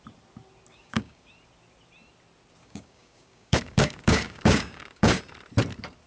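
Six sharp, hard knocks in quick succession as a shotgun primer is seated by hand into a hull resting on a soft-pine block, with a few faint clicks of handled tools before them.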